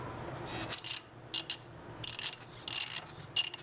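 Half-inch-drive ratchet with a 15/16-inch socket clicking in five short runs, one every half second or so, as it is swung back and forth to unscrew an oil pressure switch from the engine.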